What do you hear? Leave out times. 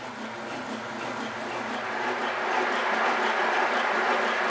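High-pressure air compressor's automatic moisture drain purging.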